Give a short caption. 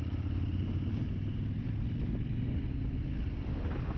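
Adventure motorcycle engine running at trail speed, its note swelling and easing several times as the throttle is opened and closed. Occasional knocks and rattles come from the bike as it bumps over the rough trail.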